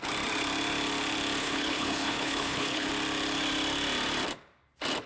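Cordless impact wrench hammering a nut tight on the nose saver's through-bolt for about four and a half seconds, then a short second burst near the end.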